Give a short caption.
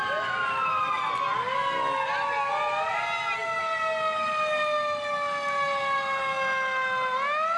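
Fire truck sirens sounding in a parade, several overlapping: each winds up quickly in pitch.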